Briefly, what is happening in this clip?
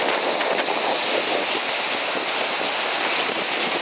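Rough sea surf breaking and washing over breakwater rocks, heard as a steady rushing noise mixed with wind buffeting the microphone.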